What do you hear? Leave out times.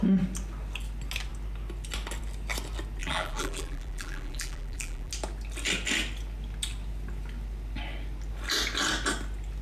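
Close-miked eating sounds: chewing of braised beef and bone marrow.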